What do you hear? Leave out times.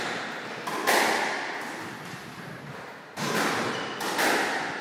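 Squash ball being hit by racquets and smacking off the court walls: about nine sharp hits, each ringing on in the court's echo.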